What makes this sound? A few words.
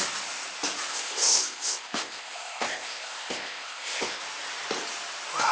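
footsteps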